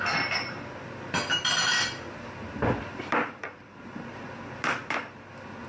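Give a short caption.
Kitchen clatter on a countertop: dishes and a small bowl knocking and clinking.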